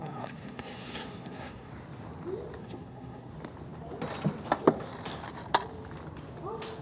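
Indistinct voices talking in short snatches, with a few sharp knocks about four and a half and five and a half seconds in.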